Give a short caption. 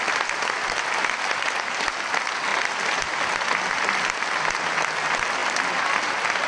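Large audience applauding.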